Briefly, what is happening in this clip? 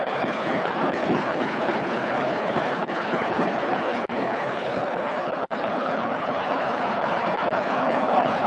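A large stadium crowd making a steady, loud din.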